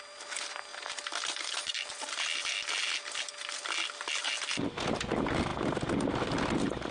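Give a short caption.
A hand chisel paring into a wooden post: scraping and crackling as the edge cuts the fibres and shavings lift, with many small sharp cracks.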